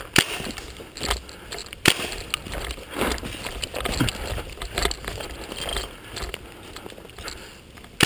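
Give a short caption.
Paintball markers firing.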